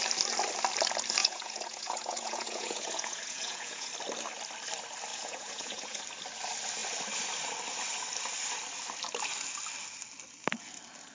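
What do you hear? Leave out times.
Cold water poured into a hot metal pot that has boiled dry on a burning biomass camp stove, flashing into steam.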